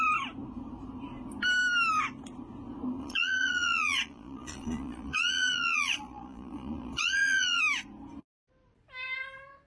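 A cat meowing loudly and high-pitched five times, about two seconds apart, each call rising and then falling in pitch, over a low steady hum. Near the end, after a short break, another cat gives a single lower meow that falls away.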